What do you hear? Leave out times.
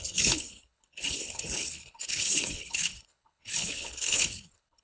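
Packaging of a boxed RC toy car being handled during unboxing.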